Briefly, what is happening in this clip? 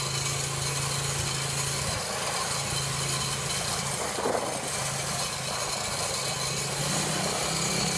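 Small Briggs & Stratton engine of a home-built motorcycle running steadily under way. Its low note breaks and shifts a few times, over a constant haze of road and wind noise.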